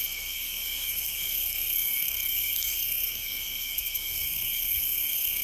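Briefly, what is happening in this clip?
Chorus of crickets and other insects chirping steadily at several pitches at once, the highest one pulsing on and off.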